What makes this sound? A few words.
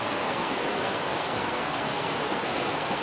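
river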